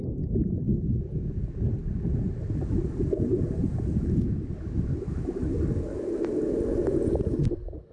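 Muffled underwater noise of water churning around a submerged camera as a swimmer moves: a dense low rumble with little high sound in it. It drops away suddenly about seven and a half seconds in.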